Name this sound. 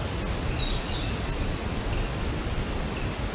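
forest ambience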